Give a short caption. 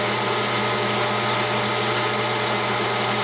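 Metal lathe running steadily, its motor and gearing giving an even mechanical whir with a steady low hum.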